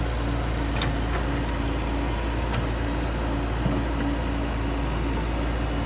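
Komatsu PC78US excavator's diesel engine running steadily at idle, a constant low hum with a couple of faint knocks.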